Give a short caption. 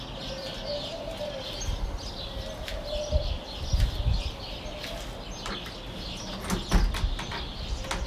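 Many small birds chirping and twittering steadily.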